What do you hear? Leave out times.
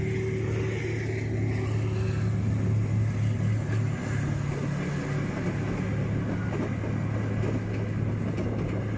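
A D19E diesel-electric locomotive hauling a passenger train.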